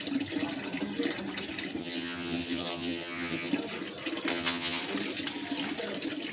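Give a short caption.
Water splashing and pouring as soapy, very long hair is rinsed with a plastic mug over a tub and squeezed out, over a steady low hum.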